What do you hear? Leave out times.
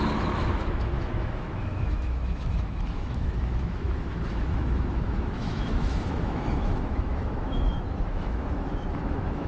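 Steady rush of wind and road noise while riding an e-bike, with motor traffic mixed in; a deep rumble dominates throughout.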